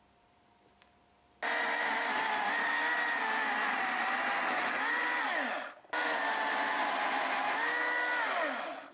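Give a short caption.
Cordless electric chainsaw running and cutting dead branches.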